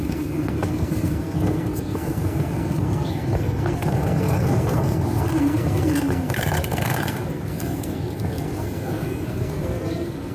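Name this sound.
street ambience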